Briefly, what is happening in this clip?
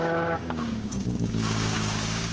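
Several rally car engines in turn, one after another, each revving hard with its pitch climbing and dropping sharply through the gear changes.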